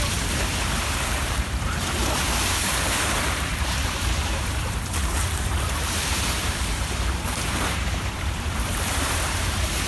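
Small lake waves lapping on a pebble shore, washing in and fading every second or two, with a steady low rumble of wind on the microphone.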